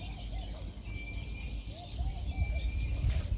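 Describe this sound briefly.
Birds calling outdoors.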